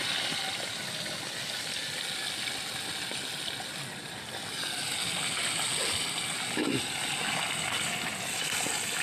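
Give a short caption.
Steady hiss of pork chops frying in hot oil.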